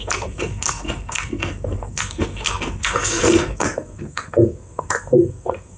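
Close-miked chewing of fish curry and rice eaten by hand, full of wet mouth clicks and lip smacks, thinning out near the end.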